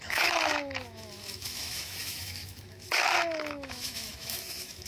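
Handfuls of crushed stone dropped into the hollow plastic bed of a toy dump truck: two sharp clattering hits about three seconds apart, each followed by a ringing tone that slides down in pitch and fades over about a second.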